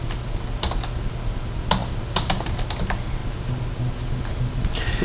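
Typing on a computer keyboard: irregular single keystrokes and a few quick runs of keys, over a steady low hum.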